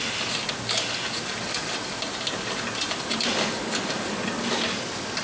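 Light, irregular metal clicks and ticks, a few each second, as a hex key turns the spring bolt of a BodyFloat Kinekt suspension seatpost and the coil spring and small parts are handled.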